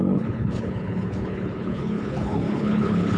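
A motor vehicle's engine runs steadily close by, then drops away about half a second in, leaving rough street traffic noise; a steady engine hum returns near the end.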